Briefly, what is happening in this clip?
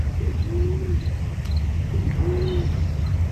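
A dove cooing softly.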